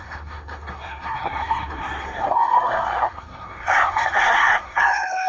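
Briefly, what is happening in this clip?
Gamefowl roosters crowing several times over a background of clucking hens and cocks.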